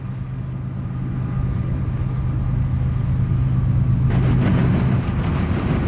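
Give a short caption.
Diesel freight locomotive approaching, its engine a steady low drone growing louder.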